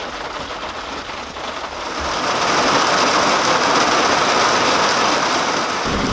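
Steady rain falling. About two-thirds of the way through, a low vehicle engine rumble cuts in under it.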